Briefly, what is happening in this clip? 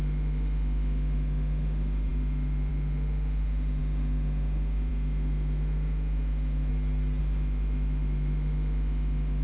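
Steady electrical mains hum: a deep drone with several higher steady tones over it, unchanging throughout, as picked up by a nest camera's audio feed.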